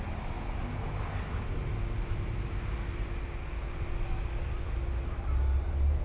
中山區大佳里, Taipei City - aircraft noise
Landing and takeoff of aircraft noise, Traffic Sound, Aircraft flying through, Binaural recordings, ( Keep the volume slightly larger opening )Zoom H4n+ Soundman OKM II